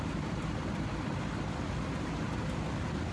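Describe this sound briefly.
Carrier rooftop package air-conditioning unit running, a steady rushing noise from its condenser fan and compressor.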